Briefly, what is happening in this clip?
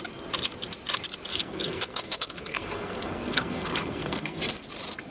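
MIG welder arc crackling as two steel pieces are welded together, in runs of irregular sputtering crackle. The crackle stops for a couple of short pauses, where a faint steady whine is left.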